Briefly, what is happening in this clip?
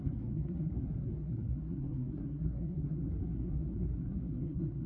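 Steady cabin drone of a Boeing 737-600 in the climb after takeoff: its CFM56-7B turbofans and the rushing air make a loud, even, low rumble.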